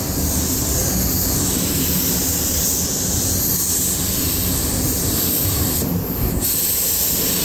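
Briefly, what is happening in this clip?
Compressed-air paint spray gun hissing steadily as it sprays paint onto a motorcycle fuel tank, breaking off briefly several times between passes, over a low rumble.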